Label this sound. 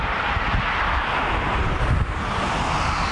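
steam locomotive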